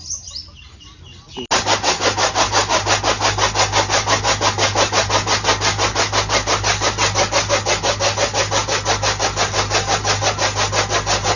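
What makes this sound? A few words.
scraping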